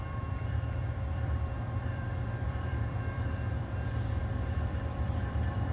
Sound effects > Other mechanisms, engines, machines
BNSF Empty Oil Train 20 mph STEREO
Stereo train recording at the famous Rochelle Railroad Park, Rochelle, IL. This is along empty oil train out of Chicago and heading west. ORTF recording with small diaphragm condensers into Sound Devices Mixpre6.